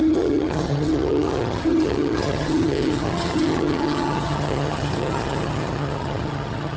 Havana, Cuba - Santería drumming
Drumming on 3rd floor of an apartment building, heard from street outside. Zoom H2.
La Habana, Cuba